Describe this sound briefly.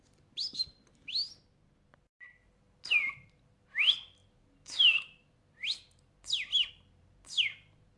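Mouth-whistled imitation of Brazilian birdsong. A held high whistle slides down.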